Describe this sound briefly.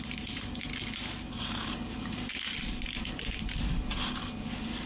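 Coarse sea salt crumbled between fingers and sprinkled onto cabbage leaves on baking parchment: a dense crackling and ticking of crystals.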